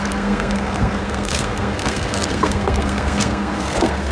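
Plastic packaging rustling and small handling clicks and squeaks as a boxed water booster pump and its power adapter are unwrapped, over a faint steady low hum.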